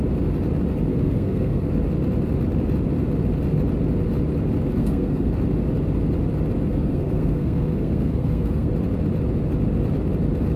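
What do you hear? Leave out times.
Airbus A320 cabin noise in flight: a steady low drone of the jet engines and rushing airflow, with a faint steady hum, heard from inside the passenger cabin.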